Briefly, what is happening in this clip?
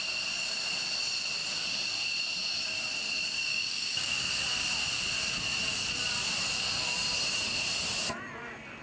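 Military jet fighter making a low fly-by.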